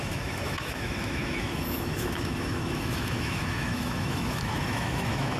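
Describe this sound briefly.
Low engine rumble of a motor vehicle drawing nearer, growing steadily louder.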